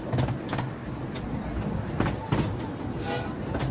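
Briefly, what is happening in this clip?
Open carriage of a 12¼-inch gauge miniature railway train running along the track. There is a steady rumble and rattle, with frequent irregular sharp clicks and knocks from the wheels on the rails.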